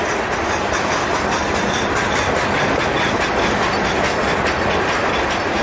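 Freight train's covered hoppers and boxcars rolling past at close range: a steady rolling noise of steel wheels on the rails, broken by many quick clicks and rattles.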